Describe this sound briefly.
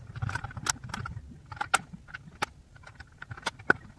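Plastic pieces of a Ravensburger 3D puzzle ball being fitted and pressed into the curved shell: irregular light clicks and taps, with a faint low hum underneath.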